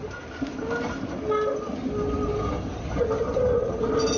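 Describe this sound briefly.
Vintage PCC streetcar passing on its rails, with steady whining tones from its running gear.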